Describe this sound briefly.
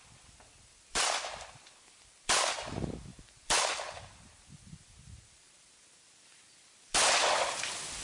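A 9mm Glock pistol firing single shots, each a sharp crack with a short ringing tail.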